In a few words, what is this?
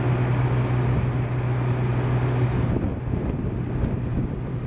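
engine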